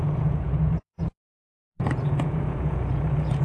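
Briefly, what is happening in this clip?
Car engine and road noise heard from inside a moving car: a steady low hum with scattered light clicks and ticks.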